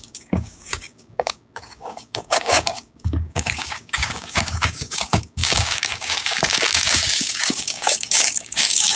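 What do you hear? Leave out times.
Cardboard parcel being opened by hand.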